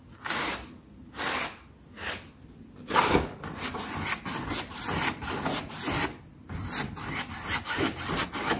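Rhythmic rubbing strokes of a hand tool against a rough surface, about one a second at first, then quicker and closer together. A low hum comes in near the end.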